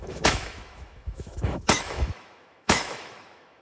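Three gunshots, each sharp and followed by a long echo that dies away. The shots come about half a second in, near two seconds, and near three seconds.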